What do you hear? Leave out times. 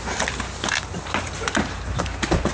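Footsteps: irregular knocks and scuffs as two people get up and walk to a door.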